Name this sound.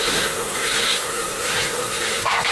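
nail drill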